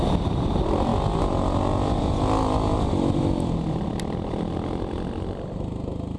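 Kawasaki KLX300 dirt bike's single-cylinder four-stroke engine running under way, its revs shifting as it rides over a dirt road, heard close up from a helmet camera. The level eases off slightly toward the end.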